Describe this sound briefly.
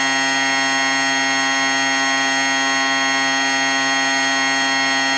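A steady electrical hum made of many fixed tones, like a motor or mains buzz.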